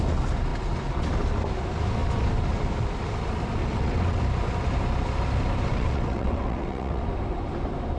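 Road noise of a vehicle driving: a steady low rumble of engine and tyres under an even hiss.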